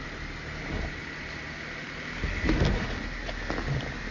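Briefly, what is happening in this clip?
Jeep Wrangler JKU Rubicon's V6 engine running at a slow crawl down a rocky obstacle.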